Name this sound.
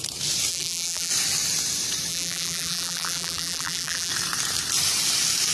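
steak sizzling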